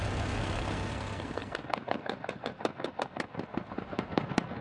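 Gunfire from a helicopter's door-mounted minigun: a steady dense burst for the first second and a half, then a rapid string of sharp cracks, about six a second.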